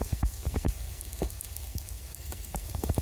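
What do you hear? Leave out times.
Irregular crackles and sharp clicks from skewers of fish being grilled over a bed of wood charcoal, a dozen or so scattered pops and light knocks.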